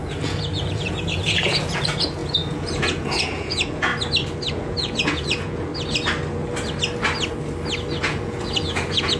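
Young chicks peeping: a steady run of short, high, falling peeps, several a second, over a faint steady hum, with a brief rustle about one and a half seconds in.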